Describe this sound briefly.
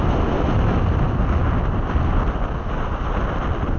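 Gusty wind buffeting the camera microphone, a steady low rumbling noise throughout.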